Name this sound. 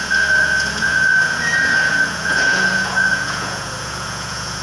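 reversing alarm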